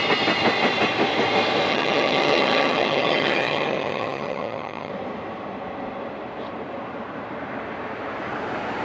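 Freight train of hopper wagons rolling past, wheels clattering over the rail joints in an even beat with a rushing hiss. The sound falls away about three and a half to four and a half seconds in as the last wagon clears, leaving a lower steady rumble.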